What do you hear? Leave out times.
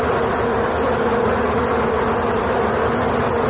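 Honeybees buzzing around an open hive in a steady, continuous hum, with a few faint knocks of wooden hive frames being handled.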